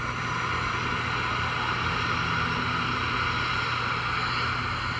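A faint, slow, steady breath drawn through the nose as a long hiss during a guided breathing exercise, over a low steady hum.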